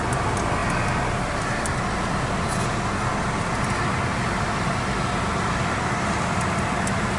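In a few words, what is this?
cat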